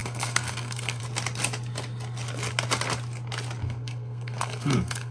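A Herr's Sandwichips potato-chip bag crinkling as it is handled, a dense run of crackles lasting about four seconds. A low steady hum runs underneath.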